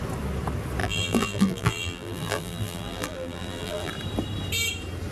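Batter being poured and spread on a hot jianbing griddle: several clicks and knocks of the spreader and scoop against the metal griddle about a second in, over a steady low rumble.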